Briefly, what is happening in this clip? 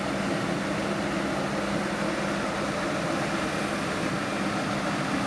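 International ProStar semi truck's diesel engine running steadily at idle.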